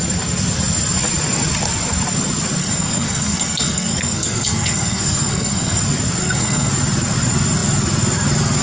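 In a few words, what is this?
baby monkey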